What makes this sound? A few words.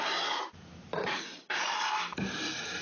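scraping objects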